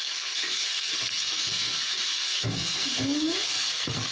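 Diced pork frying in oil in a nonstick pan, a steady sizzling hiss, with a sharp knock a little past halfway and a few softer knocks near the end.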